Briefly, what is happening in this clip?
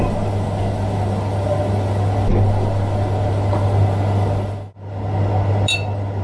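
Kitchen utensil sounds: a spoon and spatula clinking and scraping against a glass bowl and pots, with a couple of louder knocks early on and scattered light clicks, over a steady low hum.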